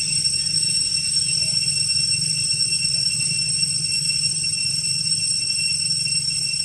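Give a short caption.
A steady chorus of insects: several high-pitched tones held without a break, over a low hum.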